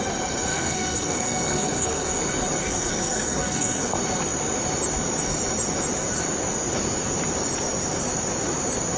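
Borneo rainforest cicadas in a dense, unbroken chorus: several steady high tones layered over an even drone, with a few faint clicks.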